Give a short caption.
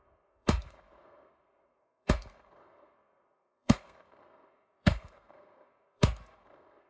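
Glock 44 .22 LR pistol firing nine shots.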